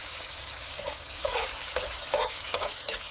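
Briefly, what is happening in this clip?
Soy-and-vinegar braising sauce sizzling in a hot wok.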